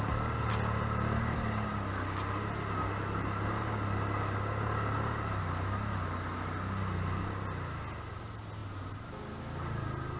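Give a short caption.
ATV engine running at a steady low speed through trail mud and water.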